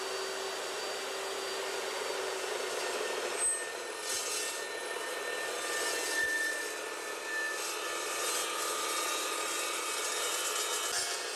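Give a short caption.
Evolution S355MCS 14-inch dry-cut metal chop saw finishing its spin-up with a rising whine.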